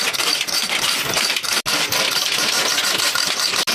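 Chain hoist clinking and rattling steadily as it hauls an engine up out of the engine bay: a dense stream of small metallic clicks, broken by two very short gaps, about two seconds in and near the end.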